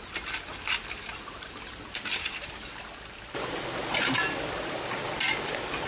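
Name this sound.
hoe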